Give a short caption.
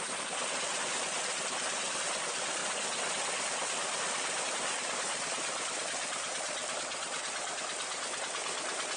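Steady rush of a high-pressure jet of water pouring from a tube well pipe into a tank, over the even running of a single-cylinder Petter diesel engine driving the pump.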